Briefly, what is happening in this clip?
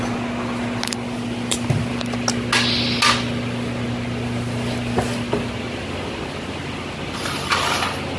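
Scattered light clicks and knocks of close handling noise over a steady low hum.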